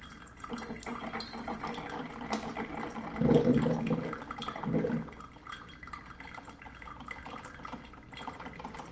Lower Chautauqua, Boulder, CO, USA - Morning Coffee
Waking up in the morning I alway cook up a pot of coffee. This was as quite cold morning.